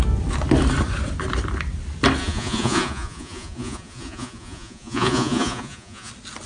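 Soft scraping and light plastic clicks as a plastic toy front loader's bucket is pushed and scooped through kinetic sand, in a few short bursts with quiet gaps between.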